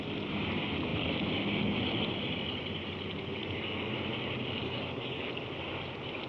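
Steady rush of water flowing through a concrete stormwater drain, heard while walking along it, with a couple of sharp knocks in the first moment.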